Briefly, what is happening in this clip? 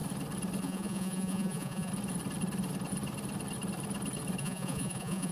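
Mini lathe running steadily while milling with a milling attachment: a constant low hum with a thin high whine over it.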